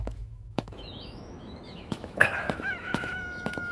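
A rooster crowing once, one long call beginning a little past halfway, with small birds chirping briefly just before it and a few sharp clicks in the first second.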